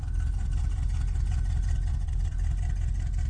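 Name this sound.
van engine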